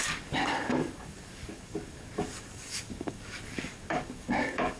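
A few short rustles and light knocks, scattered about a second apart, from a handheld camera and clothing being moved close to the microphone. They are heard in the boxy acoustics of a small bathroom.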